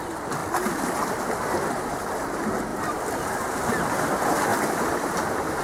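Sea water lapping and washing against breakwater rocks: a steady rushing with a few small splashes.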